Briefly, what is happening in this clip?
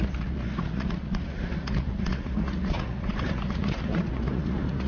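Mountain bike ridden fast over a rough dirt trail: a steady low rumble with many sharp clicks and rattles as the bike jolts over bumps.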